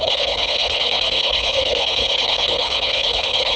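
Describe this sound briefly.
SB-7 spirit box sweeping through radio stations, giving steady loud static hiss with choppy fragments.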